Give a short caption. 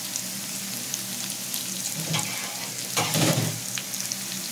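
Carrots, cauliflower and onion sizzling in a coated frying pan while a slotted metal spatula stirs them, with scattered clicks and scrapes of the spatula on the pan.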